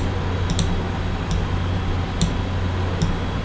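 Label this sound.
computer mouse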